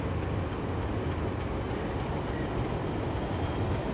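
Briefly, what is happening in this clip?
Diesel locomotive running past close by on the near track: a steady low engine rumble with rail noise that grows gradually louder.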